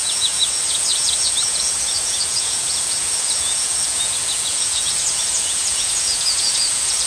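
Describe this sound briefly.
Outdoor ambience of insects and birds: a steady high-pitched insect drone.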